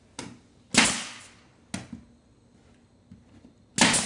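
Nail gun firing a nail to tack panel moulding to the wall: one loud sharp shot about a second in, with lighter knocks shortly before and after it.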